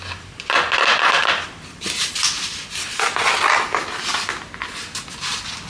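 Small corrugated cardboard box being worked at by hand to get it open, its flaps scraping and crackling in several bursts, loudest about half a second in.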